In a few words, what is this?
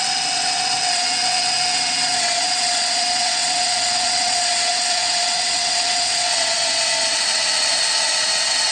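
cordless drill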